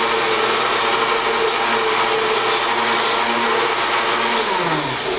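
Countertop blender running loud and steady while blending a protein shake, then switched off about four and a half seconds in, its motor winding down with a falling pitch.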